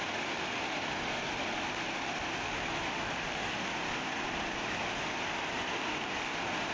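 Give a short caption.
Waterfall rushing steadily, an even, unbroken hiss of falling water.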